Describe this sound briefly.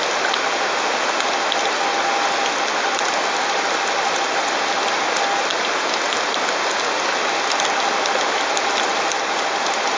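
Underwater crackle heard through the water over a rocky seabed: a dense, steady patter of tiny clicks and snaps, with a faint thin hum that comes and goes several times.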